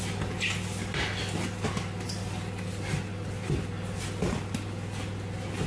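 Risen bread dough being knocked back and kneaded by hand on a kitchen worktop: a handful of soft, irregular thumps as the dough is pushed and rolled, the loudest about a second in, over a steady low hum.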